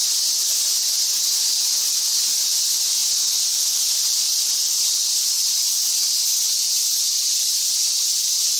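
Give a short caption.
Steady, unbroken high-pitched hiss of an insect chorus, with no calls or knocks standing out.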